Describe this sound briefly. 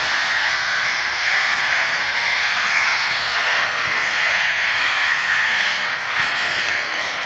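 Steady, dense chorus of wild animal calls, many voices overlapping with no single call standing out.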